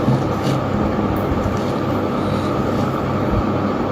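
Low steady room hum and hiss, with a few faint soft ticks as a kitchen knife cuts through firm, set fudge on a plastic tray.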